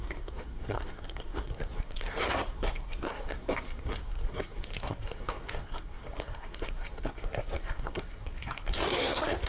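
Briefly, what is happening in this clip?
Raw shrimp being peeled by hand and eaten, close-miked: the shells crackle and click as they are pulled apart, with biting and chewing, and a few louder crunches.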